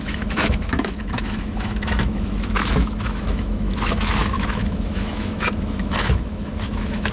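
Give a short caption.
Iced-coffee bottles being stocked onto the shelves of a store drinks cooler: irregular knocks, clicks and scrapes as they are set down and slid into place, over a steady low hum.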